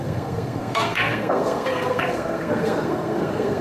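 A Chinese eight-ball shot: the cue tip strikes the cue ball with a sharp click about a second in. About a fifth of a second later comes a second click, the cue ball hitting an object ball, followed by a few fainter ball knocks.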